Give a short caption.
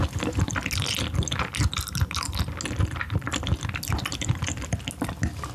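Close-miked chewing of raw fish sashimi: a steady run of quick, wet mouth clicks and smacks.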